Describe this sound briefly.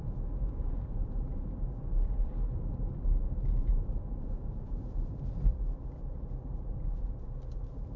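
Cabin sound of a 2013 Porsche Cayenne with a 3.0-litre V6 diesel, on the move: a steady low rumble of engine and road noise that holds even throughout.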